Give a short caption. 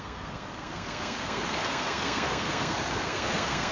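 Small sea waves breaking and washing up a sandy shore.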